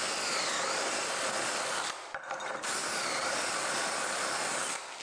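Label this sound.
miter saw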